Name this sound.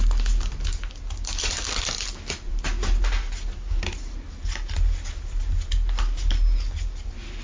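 foil wrapper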